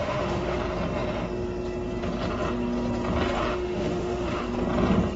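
Electric hand mixer running steadily, its beaters whirring through cream cheese and egg batter in a stainless steel bowl.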